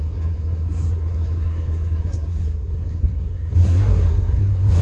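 1979 Ford F-250's carbureted engine idling with a steady low rumble, then revved up about four seconds in and held there, heard from inside the cab. The truck has been running poorly on old gas with a carburettor that floods.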